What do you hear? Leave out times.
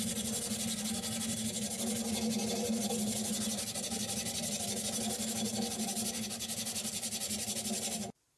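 Steel being hand-sanded with abrasives, in two takes. First comes a steady, finely rhythmic sanding of the fly press's steel frame.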